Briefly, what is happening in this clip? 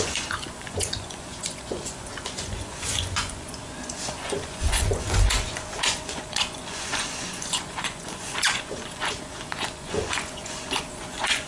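A person chewing sushi close to the microphone: many small, irregular wet clicks and smacks of the mouth, over a faint steady hum.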